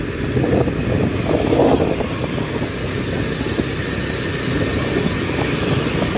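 Motorcycle riding along at a steady speed: engine and wind noise on the rider's microphone, steady throughout.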